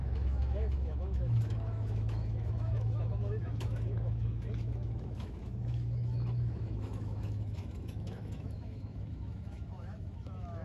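Scattered voices of an outdoor crowd over a low, steady rumble.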